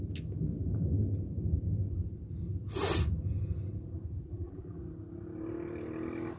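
Distant thunder, a low rumble that fades over several seconds. About three seconds in comes a short, sharp hissing burst, and near the end a brief pitched humming sound.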